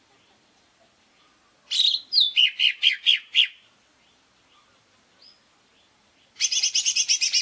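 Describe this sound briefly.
Lesser green leafbird (cucak ijo mini) singing.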